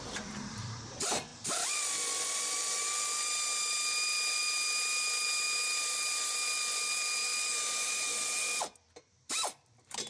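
Air ratchet backing out a 7 mm bolt: a short blip about a second in, then a steady hissing whine for about seven seconds that cuts off sharply, then two quick blips near the end.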